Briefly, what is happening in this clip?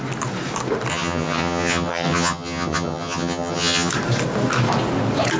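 Irregular small clicks, crackles and rustles, scattered unevenly over a low steady hum.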